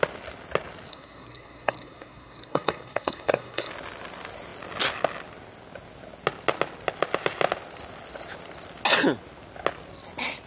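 Distant fireworks popping and crackling in clusters, with a sharp bang about four and a half seconds in and a louder one near the end. A cricket chirps in a steady rhythm behind them.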